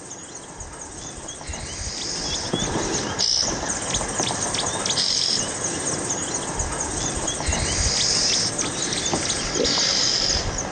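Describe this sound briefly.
Bush ambience: insects chirping in a fast, steady run of high ticks, with short bird calls now and then.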